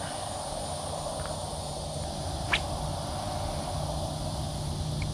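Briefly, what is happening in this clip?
Steady evening chorus of insects and frogs at a pond: a constant high insect trill over a lower, dense frog chorus.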